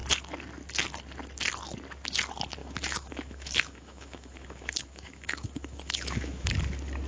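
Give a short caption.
Close-miked chewing of a mouthful of curry-soaked rice: quick, irregular wet mouth clicks and smacks.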